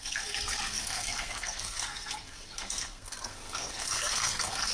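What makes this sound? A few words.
milk pouring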